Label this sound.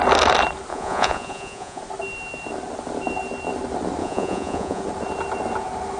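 reversing beeper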